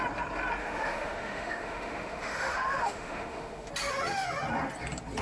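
Tractor with a silage trailer running on a silage clamp, with voices in the background. Near the end comes a sudden loud rush of noise, the loudest moment, as the tractor and trailer topple off the clamp.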